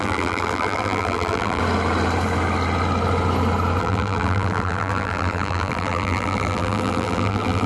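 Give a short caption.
Caterpillar motor grader's diesel engine running steadily as the machine grades dirt.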